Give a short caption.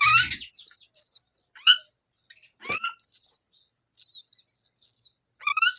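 Myna nestlings begging for food with short, high-pitched chirps while the adult feeds them. A few separate rising calls come first.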